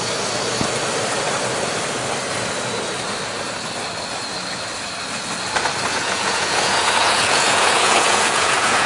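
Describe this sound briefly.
Model trains running on a layout: a steady electric motor hum with a faint high whine, and wheels on the track.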